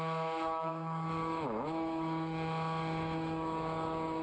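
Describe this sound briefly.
Electric motor and propeller of a Zephyr II flying wing throttling up for a hand launch.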